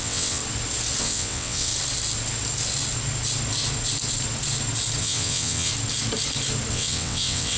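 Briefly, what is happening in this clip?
Fatip Testina Gentile open-comb safety razor with a Voskhod double-edge blade scraping through lathered stubble on the neck and cheek: quiet rasping strokes, one after another.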